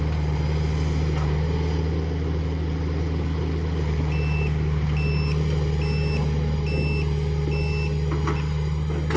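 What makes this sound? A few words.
excavator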